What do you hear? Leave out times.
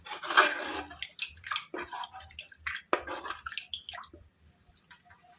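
Thin, watery curry gravy being stirred in a pan with a spatula: irregular wet swishing and sloshing strokes.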